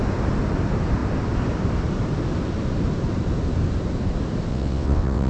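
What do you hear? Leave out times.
Ocean surf breaking and washing up a sandy beach, a steady rush of noise, with wind on the microphone.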